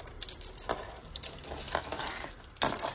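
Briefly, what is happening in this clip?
Costume jewellery being handled and sorted.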